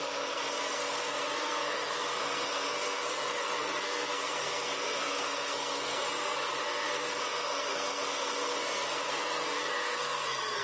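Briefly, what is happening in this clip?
Angle grinder turned down on its speed variator to about 7,000 RPM, a unitized finishing disc held lightly against a steel bar: a steady motor whine with the hiss of the disc on the metal, the machine note light because it is not being pushed.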